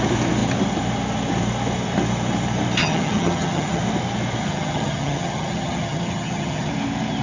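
Volvo crawler excavator's diesel engine running steadily as the machine tracks and turns on sandy ground, with a single sharp click about three seconds in.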